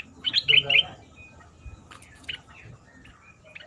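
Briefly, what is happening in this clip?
Caged stripe-throated bulbul singing: a string of short, sharp chirping notes.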